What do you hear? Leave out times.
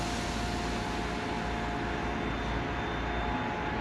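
Seoul Line 3 GEC chopper-controlled electric train at the platform, with steady humming tones over a low rumble.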